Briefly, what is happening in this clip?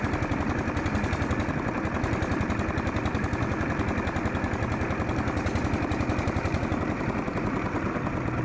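Old 16 HP Petter diesel engine running steadily under load with a rapid, even exhaust beat, driving a tubewell pump through a long flat belt.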